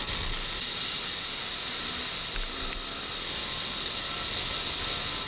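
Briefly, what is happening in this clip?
Single-cylinder dual-sport motorcycle engine running at a steady cruise on pavement, with wind rushing over the microphone.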